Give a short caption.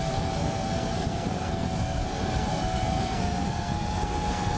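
Quadcopter drone's propellers and motors whining steadily as it climbs and flies, with wind noise on the microphone.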